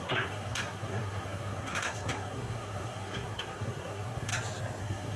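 Steady low machine hum with scattered light clicks and taps from hands handling the copper refrigerant pipe and brass service fittings of a ducted air conditioner.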